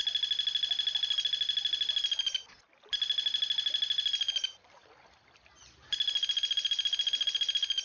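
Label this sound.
songbird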